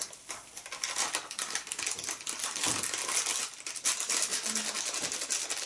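Foil pouch crinkling and crackling steadily as it is handled and tipped, shaking cocoa powder out into a bowl.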